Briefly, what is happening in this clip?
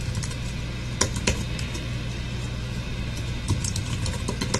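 Typing on a computer keyboard: a scattered run of light key clicks.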